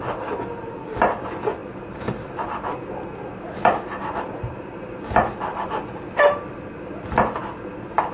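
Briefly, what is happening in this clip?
Kitchen knife chopping sweet bell pepper strips on a wooden cutting board.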